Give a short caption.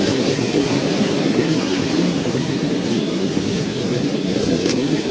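Steady rush of ocean surf mixed with wind on the microphone, swelling brighter a few times as waves break.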